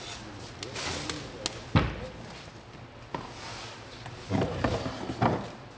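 Plastic stretch wrap crackling as it is pulled and pressed around wooden furniture, with knocks of the furniture being handled. There is a loud thump about one and a half seconds in, and a cluster of knocks and crackles near the end.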